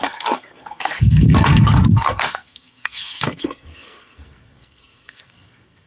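Plastic toy figure being pulled out of its cardboard window box: card and plastic rustling and scraping, with a loud scrape about a second in.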